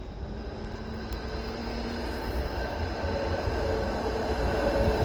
Soundscapes > Urban
A tram passing the recorder in a roundabout. The sound of the tram can be heard. Recorded on a Samsung Galaxy A54 5G. The recording was made during a windy and rainy afternoon in Tampere.